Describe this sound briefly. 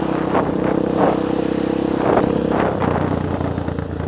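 Yamaha Raptor 700 quad's single-cylinder engine running steadily while riding along a bumpy dirt track, with scattered knocks and clatter from the machine over the ruts.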